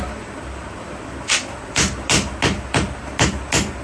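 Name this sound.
hammer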